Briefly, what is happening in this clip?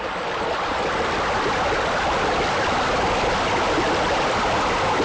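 Steady rushing, splashing water from a pool's water features: a spa spillover and wall spouts.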